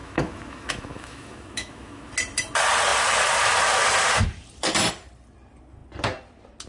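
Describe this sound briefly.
Kitchen clatter of a metal pot, its lid and tongs, with sharp knocks scattered throughout.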